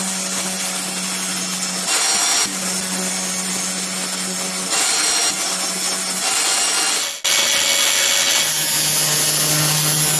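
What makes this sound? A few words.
angle grinder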